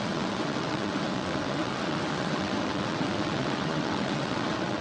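Steady rushing noise of air, as from a ventilation system.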